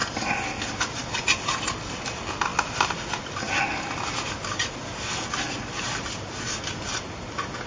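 Hard plastic petal lens hoods being handled by hand: irregular light clicks and taps of plastic against plastic, with some rubbing.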